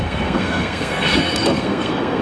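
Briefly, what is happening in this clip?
Freightliner Class 66 diesel-electric freight locomotive running steadily as it approaches over curved pointwork.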